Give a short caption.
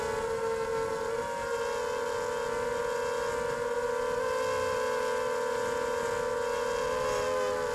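Multirotor drone's motors and propellers whining steadily, heard from the drone's own camera.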